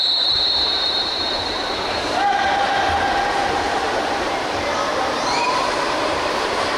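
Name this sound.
whistle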